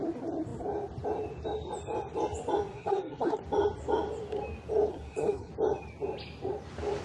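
Howler monkeys calling in a rhythmic run of grunting pulses, about three a second.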